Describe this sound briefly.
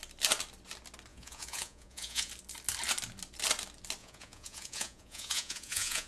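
Plastic wrapping of football trading-card boxes and packs being torn open and crinkled by hand, a long run of irregular rustling and ripping.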